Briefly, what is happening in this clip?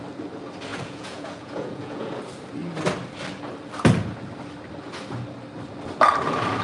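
Bowling alley.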